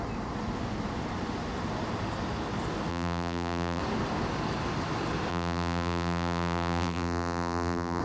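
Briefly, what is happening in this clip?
Class 170 Turbostar diesel multiple unit pulling into the platform: a steady rumble of its diesel engines and wheels on the rails, growing a little louder as it draws near.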